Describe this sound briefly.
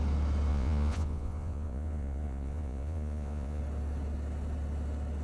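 Amphicar's 1147 cc Triumph Herald four-cylinder engine running steadily while the car cruises afloat, a low, even drone.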